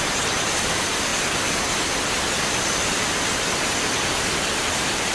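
Steady rushing of flowing river water, an even hiss that never rises or falls, with a thin high whine running through it.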